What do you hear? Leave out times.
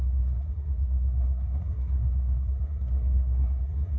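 Diesel locomotives of an approaching Eastern Idaho Railroad train.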